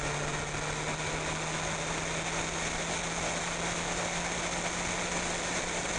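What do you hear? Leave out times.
Honda CBR sportbike engine running at steady cruising revs from an onboard camera, with wind rushing over the microphone.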